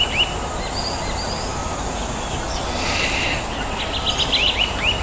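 Outdoor park ambience: small birds chirping in short calls now and then over a low, steady background rumble.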